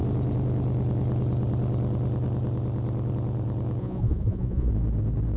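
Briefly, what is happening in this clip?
Freshly built truck engine with a new cam, idling just after start-up with a slight choppy lope through the exhaust.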